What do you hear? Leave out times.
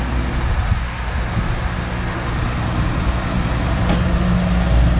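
Class 143 Pacer diesel railbus running in along the platform: a steady low diesel engine drone that grows louder as the leading car draws level and passes.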